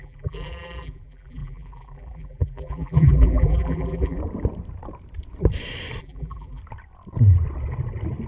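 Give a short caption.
A diver breathing through a regulator underwater.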